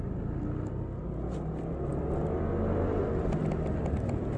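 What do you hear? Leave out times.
Yamaha Aerox 155 scooter's single-cylinder engine running under way, rising in pitch as it speeds up and easing off several times.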